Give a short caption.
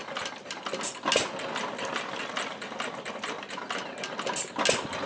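1918 Baker Monitor 1¼ hp single-cylinder upright engine running and driving a Beatty water pump.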